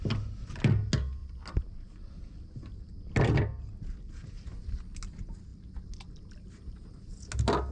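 A run of knocks and thuds from handling gear at a boat's bait well, the two loudest about three and a half seconds in and near the end, over a steady low rumble.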